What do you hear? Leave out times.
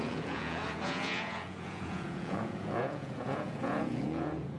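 Saloon race car engines running as the cars pull past at low speed. The revs climb.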